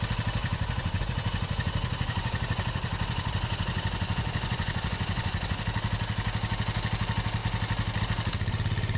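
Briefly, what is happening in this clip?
ATV engine running steadily.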